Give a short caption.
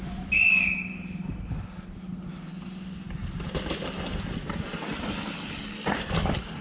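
A downhill mountain bike passes close, its tyres ripping through loose dirt.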